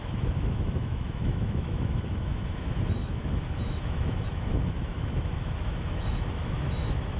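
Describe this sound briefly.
Steady low rumble of idling diesel truck engines.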